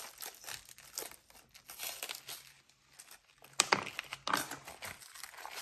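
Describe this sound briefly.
Leaves being peeled by hand off a raw head of young cabbage: crisp rustling and crackling of the leaves.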